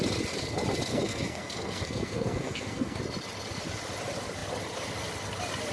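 A concrete pump's engine running steadily during a concrete pour, with a constant mechanical hum.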